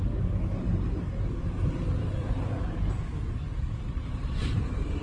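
Heavy earthmoving equipment's diesel engine running steadily with a deep drone, and a short hiss about four and a half seconds in.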